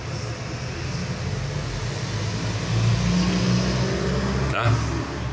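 Low rumble of a motor vehicle's engine, building over a few seconds and easing off slightly near the end.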